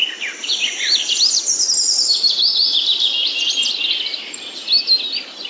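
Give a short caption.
Birdsong.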